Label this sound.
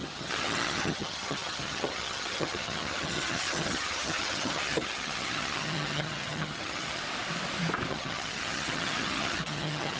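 mortiser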